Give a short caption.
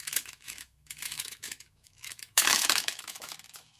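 Slime-making handling sounds: several stretches of crinkly rustling and a scatter of sharp clicks as rubber balloons are squeezed and emptied, and plastic beads and foam land on white glue in a plastic tub.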